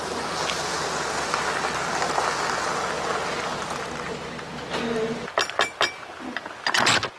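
Knuckles knocking on the side door of a motorhome: a quick series of sharp raps from about five and a half seconds in, then a louder clatter near the end. Before the knocks there is only a steady hiss of background noise.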